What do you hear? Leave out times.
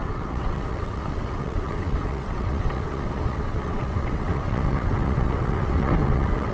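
Wind rushing over a handlebar-mounted camera on a moving road bike, with a steady low road rumble.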